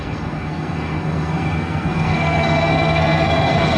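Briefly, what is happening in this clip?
Diesel express train running, its engine a steady low hum that grows louder as it draws nearer.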